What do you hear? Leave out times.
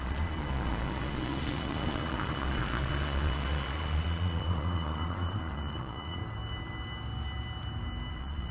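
Dutch level-crossing warning bells ringing steadily while the red lights flash, signalling an approaching train before the barriers close. A low steady rumble lies underneath.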